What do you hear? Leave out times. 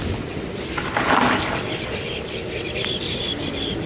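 Small fish and water being shaken out of a bamboo box trap into a plastic bucket: a quick run of sharp taps and clicks.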